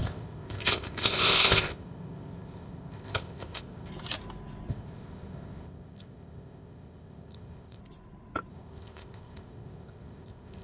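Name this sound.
cutlery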